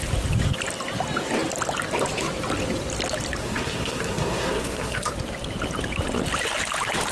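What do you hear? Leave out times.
Water splashing and trickling off a wet cast net as it is gathered and hauled out of a pond.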